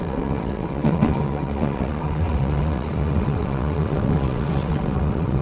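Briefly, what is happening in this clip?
Toei Arakawa Line streetcar running on its rails, heard from inside the car: a steady low rumble of wheels on track.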